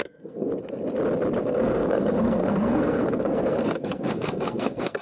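Heavy rushing and rubbing noise on a body-worn camera's microphone as an airsoft player runs, then a fast string of sharp clicks, about ten a second, for a second and a half starting about three and a half seconds in.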